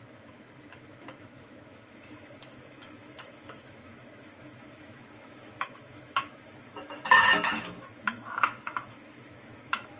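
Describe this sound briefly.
Metal spatula knocking and scraping against a wok and dishes: a few sharp clinks.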